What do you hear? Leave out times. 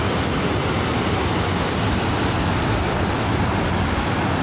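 Steady rush of whitewater tumbling over a shallow, rocky river cascade close by.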